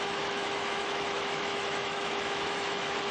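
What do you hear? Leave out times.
Tracked hydraulic drilling rig running steadily, its engine and hydraulics giving a constant drone with a steady whine through it.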